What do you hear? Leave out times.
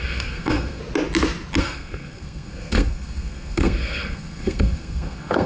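Sharp plastic clicks and ticks as a plastic pry tool works around a BMW F30 side-mirror cap, unsnapping it from its plastic clip hinges.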